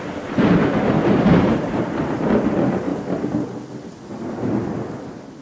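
Thunder over steady rain: a loud peal rolls in about half a second in and rumbles on, fading, with smaller swells of rumble later.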